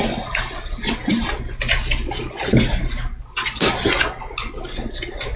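Sleeved Magic: The Gathering cards being handled and set down: scattered faint clicks and taps, the sharpest about three and a half seconds in.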